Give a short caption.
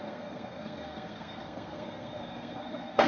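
Cricket ball knocking off the bat and the hard pitch in net practice.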